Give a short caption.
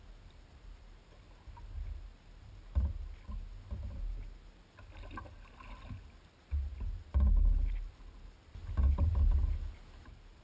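Water slapping and sloshing against a sea kayak's hull, heard as uneven low knocks and rumbles in bursts, several of them loud.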